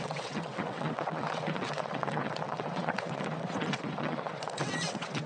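Wind buffeting the microphone on an open boat, a steady rushing noise.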